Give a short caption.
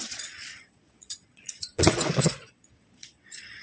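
Paper rustling and crinkling as a handmade paper gajra is handled on a sheet, in irregular bursts.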